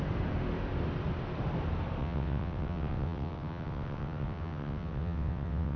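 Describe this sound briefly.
Road traffic of motor scooters and cars passing close by.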